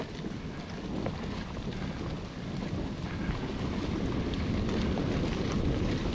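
Wind rumble on an action camera's microphone mixed with the noise of a full-suspension mountain bike rolling slowly over a muddy forest trail, with a few light clicks and rattles, most of them near the start.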